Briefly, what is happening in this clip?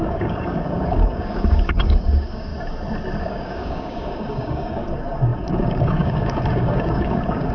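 Scuba regulator breathing heard underwater.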